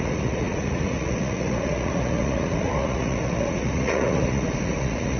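Steady low rumble of hall noise while large wooden shipping crates are handled, with one sharp knock about three and a half seconds in, a wooden crate panel being struck or set down.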